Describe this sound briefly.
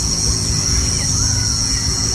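Steady high-pitched chorus of insects, over a low rumble of outdoor background noise, with a few faint clicks.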